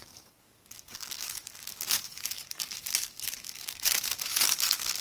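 Clear plastic packaging crinkling as it is handled and pulled open: a rapid string of crackles that starts about a second in and gets louder from about four seconds in.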